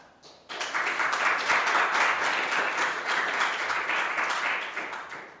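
Audience applauding: it starts suddenly a little under half a second in, holds steady for about four seconds, then dies away near the end.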